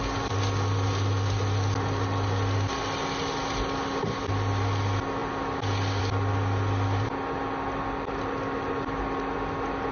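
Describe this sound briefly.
Sausage slices and vegetables sizzling in a frying pan as they are stir-fried with a spatula, over a steady hum and a low hum that switches on and off.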